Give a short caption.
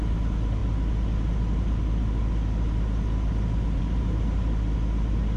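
The 1969 Cessna 150J's four-cylinder Continental O-200 engine and propeller droning steadily, heard from inside the cabin, with a thin steady whine above the drone.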